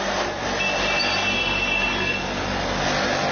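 Window air conditioner running under test during refrigerant gas charging: a steady hum of compressor and fan with airflow noise.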